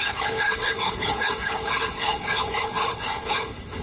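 A whisk scraping rhythmically around a cast-iron skillet, about four strokes a second, as flour is whisked into melted butter to make a roux.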